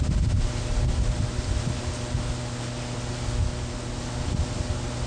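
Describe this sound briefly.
Steady low electrical hum from the powered-up induction heater circuit.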